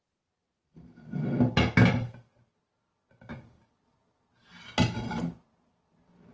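A stainless steel pot knocking and scraping against a ceramic serving plate as the pot is turned upside down onto it and lifted off. There are two loud bouts of clatter with sharp knocks, about one and a half and about four and a half seconds in, and two softer clinks between and after them.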